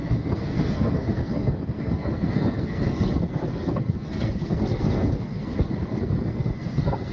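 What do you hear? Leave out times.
Indian Railways passenger train running at speed, heard from an open coach doorway: a steady, loud rumble of wheels on the rails with some clickety-clack from the track.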